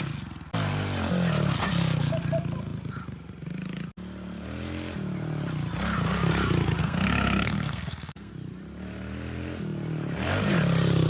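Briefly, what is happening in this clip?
Kawasaki KLX110 pit bike's four-stroke single-cylinder engine revving up and down as it is ridden on a dirt track.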